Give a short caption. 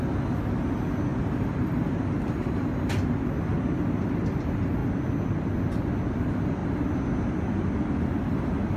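Steady low rumble of Airbus A380 cabin noise, the engines and airflow heard from inside the cabin, with a few faint ticks.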